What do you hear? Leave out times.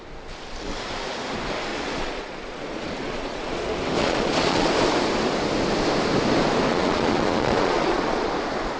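Sea surf breaking on the beach, with wind buffeting the microphone.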